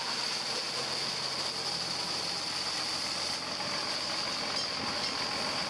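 High-pressure water jet from a hose wand hissing steadily as it blasts against a tractor tyre, with an engine idling underneath.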